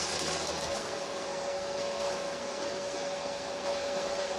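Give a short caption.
Wright Eclipse single-deck bus heard from inside the saloon while under way: a steady running drone with a whine held at one pitch.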